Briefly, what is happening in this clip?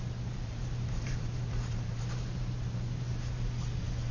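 Pencil writing on paper: faint, irregular scratching strokes, over a steady low hum.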